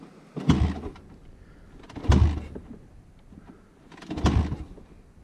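Dirt bike being kick-started: three kicks about two seconds apart, each turning the engine over briefly without it catching. The engine may be flooded after the bike tipped over.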